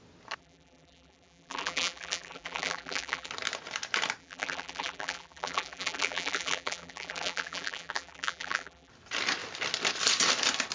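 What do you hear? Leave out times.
Foil Doritos chip bag crinkling in long bursts as it is squeezed, handled and torn open.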